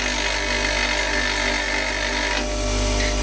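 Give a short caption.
Off-hand bench grinder running with a steady motor hum.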